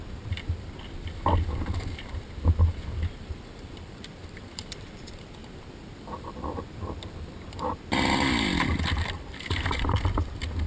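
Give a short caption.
Wind rumbling unevenly on a helmet-mounted microphone, with scattered knocks, rustles and handling noise from a tree climber moving about.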